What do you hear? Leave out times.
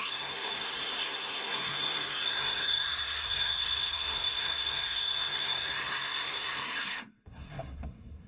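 Cordless circular saw cutting a wooden board to length.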